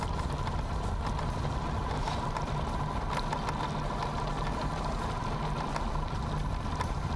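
Boat outboard motor running at a steady speed: a continuous low drone with a steady high whine over it.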